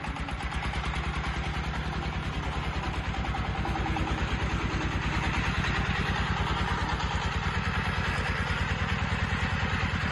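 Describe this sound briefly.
Công nông three-wheeled farm truck's single-cylinder diesel engine running as the truck drives, with a fast, steady chugging beat.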